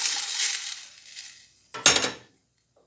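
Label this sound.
pouring water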